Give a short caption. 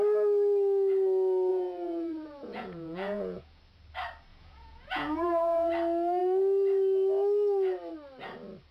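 A dog howling. Early on the calls are shorter and waver up and down in pitch.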